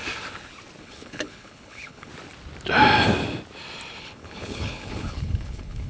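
A landing net holding a small bream being lifted out of the lake: water splashing and draining out through the mesh, loudest about three seconds in.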